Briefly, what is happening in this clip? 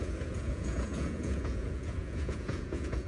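Freight train cars rolling past close by: a loud low rumble with the clickety-clack of wheels over the rail joints and metallic rattling of the cars.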